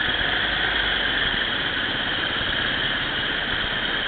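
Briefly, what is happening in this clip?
Steady hiss from a low-quality camera microphone. No engine, voice or impact stands out above it.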